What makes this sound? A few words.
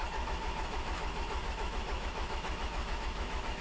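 diesel engine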